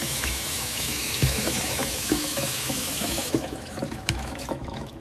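Cold water from a kitchen faucet running onto chopped cabbage in a plastic colander, a steady splashing hiss that stops abruptly about three and a half seconds in. A single sharp click follows a moment later, with a few fainter clicks after it.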